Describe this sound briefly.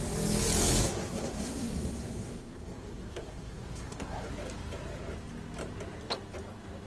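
A few sharp clicks of plastic and metal copier-feeder parts being handled.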